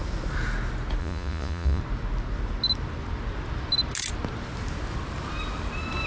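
Sony A7C mirrorless camera beeping twice as autofocus locks, the beeps about a second apart, then a single shutter click right after the second beep. Under it runs a steady low rumble of street traffic.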